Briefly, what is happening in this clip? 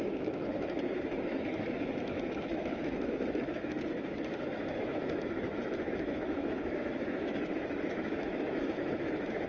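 Model train running along its track, heard from a camera riding on one of its cars: a steady, even rolling noise of wheels on rail and the locomotive's motor.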